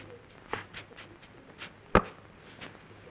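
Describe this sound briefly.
Pigeons cooing softly, with a scatter of light ticks and clicks.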